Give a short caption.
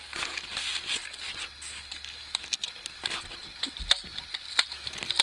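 A BB gun fired over and over.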